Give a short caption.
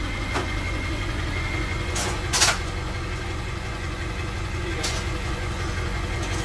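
A vehicle engine idling steadily, with a few sharp knocks.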